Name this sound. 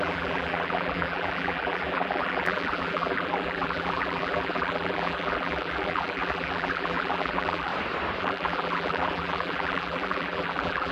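applause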